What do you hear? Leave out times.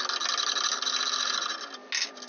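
Metal clicks and scraping of a pliers wrench turning a hex bolt on a table saw's fence head.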